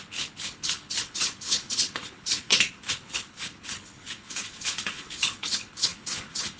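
A small brush scrubbing dust off the outer shroud of a Dyson V7 cordless vacuum in quick, regular strokes, about three to four a second, with one sharper stroke about two and a half seconds in.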